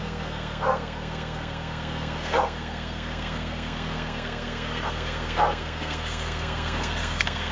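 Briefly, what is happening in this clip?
Mahindra 4010 HST compact tractor's diesel engine running steadily as it works with its front loader.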